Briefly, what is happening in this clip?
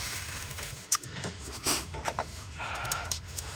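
Plastic wrappers crinkling in the hands that grip a metal pot's handles, with scattered light clicks and knocks of chopsticks against the aluminium pot and bowls as noodles are lifted out.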